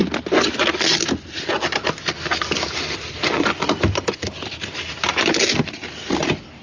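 Driver's seat of a Suzuki Every kei van being unlatched and flipped up by hand: a run of clicks and knocks with fabric rustling, louder about a second in and again near the end.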